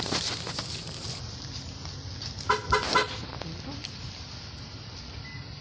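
Outdoor background with a steady low rumble, a hiss over the first second and a half, and, about halfway through, three quick pitched toots.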